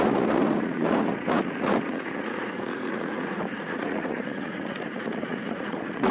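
Wind rushing over a phone microphone on a moving motorcycle. It sounds duller and a little quieter from about half a second in until near the end, while a jacket sleeve covers the phone, with a few short knocks as the fabric brushes it.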